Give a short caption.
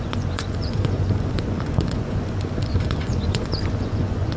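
Wood fire crackling in a small fire pan.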